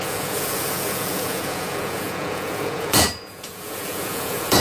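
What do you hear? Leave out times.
Hammer and steel tools striking and clanking on a blacksmith's anvil during knife forging.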